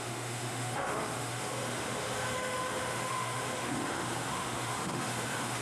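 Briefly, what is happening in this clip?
Wood-Mizer LT50 band sawmill running on its electric motor with a steady hum.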